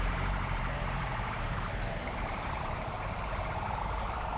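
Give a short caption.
Road traffic: vehicle engines running steadily.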